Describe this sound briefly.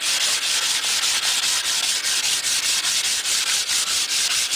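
Sandpaper (220 grit, wrapped around a flexible contour sanding pad) rubbed by hand back and forth along a wooden rifle stock.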